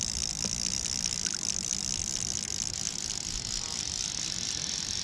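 Fly reel's click-and-pawl ratchet buzzing steadily as line is wound onto the reel while a trout is being played; it cuts off suddenly near the end.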